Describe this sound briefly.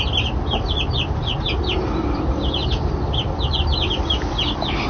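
Young chicks peeping almost without pause.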